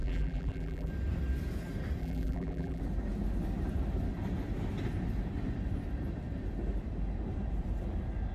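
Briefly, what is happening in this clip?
Freight cars rolling past close by: a steady rumble of steel wheels on the rails.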